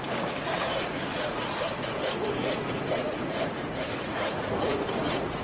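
Butcher's hand bone saw cutting through a beef forequarter, the blade rasping back and forth in steady, even strokes.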